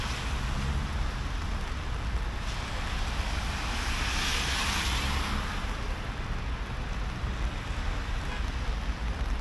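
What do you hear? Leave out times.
Road traffic on wet streets.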